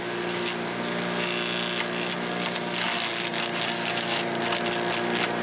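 Cub Cadet CS 3310 gas chipper shredder running steadily, with irregular crackling and rattling as yard waste goes through it, heaviest about four and a half seconds in.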